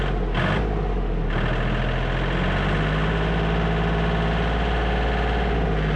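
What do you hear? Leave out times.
Kubota L2650 tractor's diesel engine idling steadily, heard close to its upright exhaust stack.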